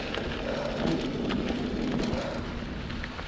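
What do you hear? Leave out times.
Mountain bike rolling over a dirt forest trail.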